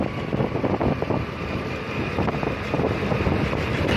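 Wind buffeting the microphone of a moving motorcycle, with the bike's engine running underneath. Louder near the end.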